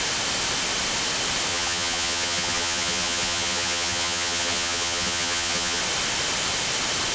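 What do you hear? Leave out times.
Pure sine-wave test tone at 11377 Hz, a single steady high-pitched whistle at constant loudness, played for testing or cleaning speakers.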